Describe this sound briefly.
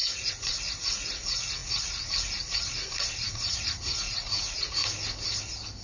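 Hand-cranked manual case trimmer cutting the neck of a .308 Winchester brass case.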